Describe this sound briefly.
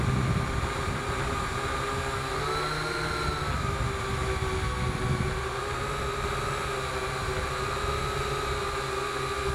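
Multirotor drone's electric motors and propellers whining steadily, the pitch wavering up and down as the drone manoeuvres. Low gusts of wind rumble on the microphone now and then.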